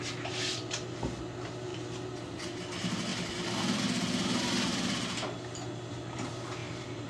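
Heavy drapery fabric rustling and sliding over the worktable as it is pulled out and handled, loudest for a couple of seconds starting about two and a half seconds in, then stopping. A steady low hum runs underneath.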